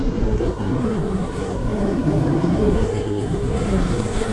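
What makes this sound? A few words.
motorcycle engine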